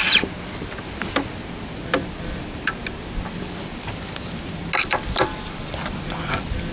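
Small, sharp metallic clicks and taps from a hex key being set into the adjustment bolts of a steel bamboo-rod planing form: a brief scrape at the start, scattered light ticks, then three louder clicks in quick succession about five seconds in.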